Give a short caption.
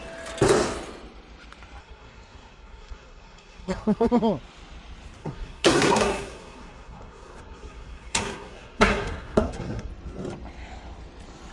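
Scrap metal being thrown onto a loaded truck.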